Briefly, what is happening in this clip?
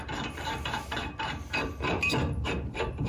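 Lug nuts being spun by hand onto the wheel studs of a front disc brake hub: irregular runs of light metallic clicking and rasping as the threads turn.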